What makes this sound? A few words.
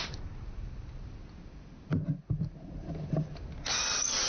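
drill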